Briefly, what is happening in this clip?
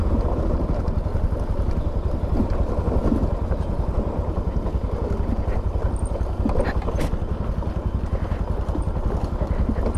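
Bajaj Pulsar NS200's single-cylinder engine running at low speed on a rough gravel track, with stones crunching and clicking under the tyres.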